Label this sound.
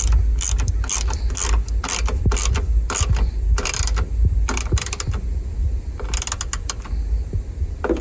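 ratchet wrench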